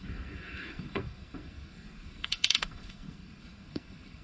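Torque wrench clicking as exhaust manifold bolts are snugged down: a few scattered sharp clicks, with a short cluster of clicks a little past halfway.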